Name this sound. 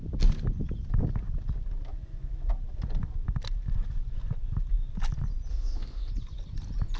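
bow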